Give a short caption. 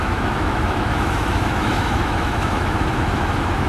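Heavy diesel road-paving machinery running steadily.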